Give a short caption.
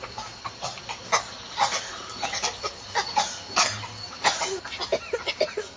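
Several children coughing again and again, one cough after another, with short voiced moans and cries in between. The coughing is play-acted, as by children pretending to be hurt.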